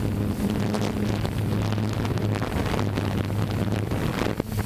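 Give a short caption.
Multirotor drone's electric motors and propellers humming steadily, recorded by its onboard camera, with heavy wind buffeting the microphone in fast forward flight.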